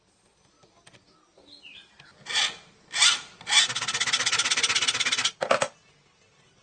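A steel ruler scraping against a steel square and a hard tabletop: two short scrapes, then a steady, even rasp of nearly two seconds, and a last short scrape.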